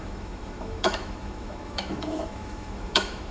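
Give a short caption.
Steel ladle knocking against a glazed ceramic bowl while mashing fermented fish paste (prahok) into water: four sharp clinks.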